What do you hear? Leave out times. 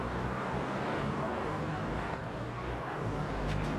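Road traffic running steadily close by.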